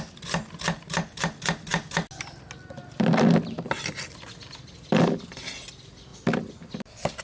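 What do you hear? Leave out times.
Cleaver-style kitchen knife chopping vegetables (carrot, spring onions) on a wooden cutting board.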